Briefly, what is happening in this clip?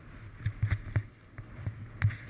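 Skis swishing and hissing through deep powder snow, with wind buffeting the microphone.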